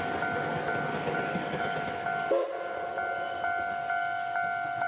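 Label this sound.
crossing bell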